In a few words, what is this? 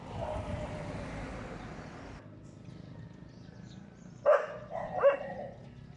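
dog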